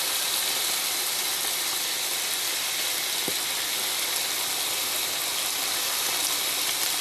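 Steak searing in hot olive oil in a pan: a steady sizzle with fine crackles.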